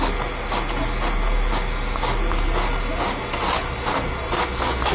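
HP inkjet printer printing a page: a steady motor hum with the print-head carriage clacking about twice a second, and a louder rush near the end as the sheet is fed out into the tray.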